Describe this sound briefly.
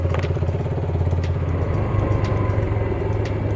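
Motorcycle engine running steadily, a low pulsing hum.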